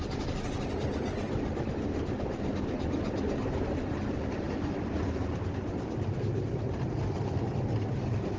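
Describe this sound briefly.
Miniature steam train running on its narrow-gauge track: a steady rumble and clatter from the wheels and the locomotive, heard from the car just behind the engine.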